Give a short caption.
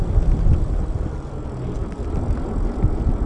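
Wind buffeting the microphone and the road rumble of an e-bike in motion, with a faint steady hum from its motor.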